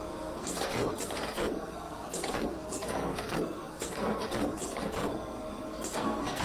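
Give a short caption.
Flatbed sample cutting and creasing table at work, its tool head running across the board with a steady motor whine.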